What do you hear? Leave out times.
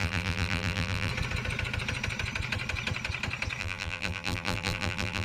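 Yanmar SS80 single-cylinder diesel engine running steadily at idle, a fast even train of firing beats. It runs smoothly and quietly, with no shaking, the sound of an engine in good order.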